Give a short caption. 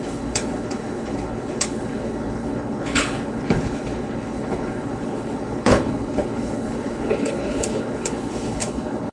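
Pancakes frying in butter in a pan.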